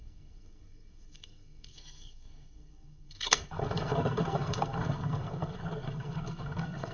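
Scissors snipping at the neck of a balloon packed with gel water beads, a few faint snips, then a sharp snap about three seconds in as the balloon is cut open. At once a dense spill of water beads follows, pouring and bouncing onto a glass bowl and the surface around it.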